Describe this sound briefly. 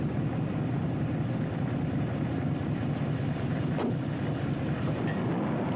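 Car engine running steadily, with scattered clicks and knocks.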